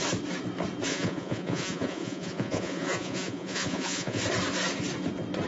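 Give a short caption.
Hands kneading flour dough in a plastic tub.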